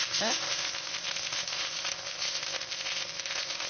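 A peatland brush fire crackling and popping, with dense, irregular snaps that go on without pause.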